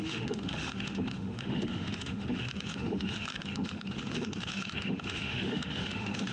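Steady engine and road noise of a vehicle driving on a wet road, heard from inside, with wind noise on the microphone and scattered small clicks.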